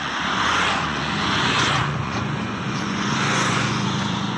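Several motor scooters passing close by one after another, their engine drone and tyre noise swelling and fading twice.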